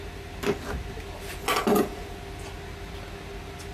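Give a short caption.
Kitchen knife cutting tablets of soft turrón into small pieces on a wooden tabletop: scattered, irregular knocks and clicks of the blade against the table.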